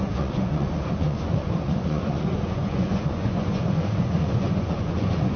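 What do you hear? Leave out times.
Tram running along its track: a steady low rumble of wheels and running gear, with a faint steady hum and a few sharp clicks from the wheels on the rails.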